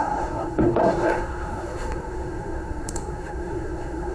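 A few clicks: two sharp ones about a second in, then faint ticks around three seconds, over a faint steady hum.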